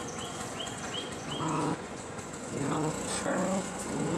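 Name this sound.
dog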